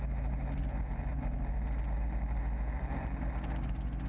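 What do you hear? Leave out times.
Helicopter in flight heard from on board: a steady rotor and engine drone with scattered faint clicks.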